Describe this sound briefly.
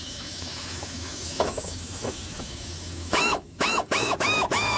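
Power tool backing out an 8 mm bolt on the cooling fan assembly, over a steady hiss.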